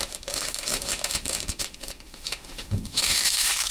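Foil football card pack being torn open and crinkled by hand: scattered crackles and rustling, with a denser stretch of crinkling about three seconds in.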